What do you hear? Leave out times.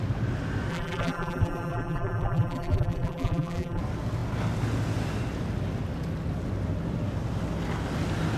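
Steady low engine hum from a vessel in the harbour.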